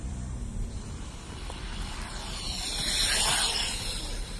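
Steady low rumble of vehicles, with a louder rushing noise that swells and fades about three seconds in, like a vehicle passing close by.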